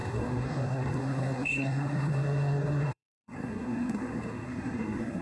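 Outdoor background noise with a steady low hum and two short high chirps about two seconds apart. The sound cuts out for a moment about halfway through, then returns as a similar noisy background with a higher steady hum.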